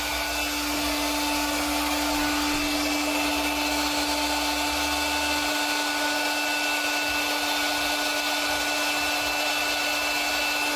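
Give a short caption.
A handheld electric blower running steadily: a rushing whir of air over a constant motor hum, with a few faint steady whines on top.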